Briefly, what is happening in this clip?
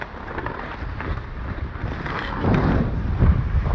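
Ice hockey skates scraping and carving on rink ice, with wind rushing over the helmet-mounted action-camera microphone and a few sharp clicks.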